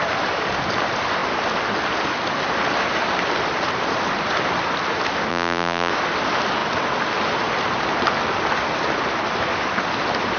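Steady splashing and churning of water from water polo players swimming hard across the pool, an even hiss with one small knock about seven and a half seconds in.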